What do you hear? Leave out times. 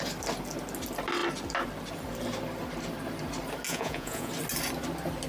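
A few light knocks over quiet.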